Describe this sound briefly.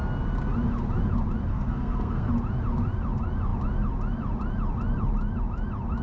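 Ambulance siren on an emergency run, heard from inside the cab over engine and road noise.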